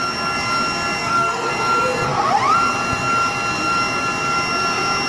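3D printer stepper motors whining as the print head moves during an auto bed-leveling (bed tilt compensation) routine: a steady whine whose pitch glides up to a new level about halfway through and drops as the move stops near the end, over a steady machine whir.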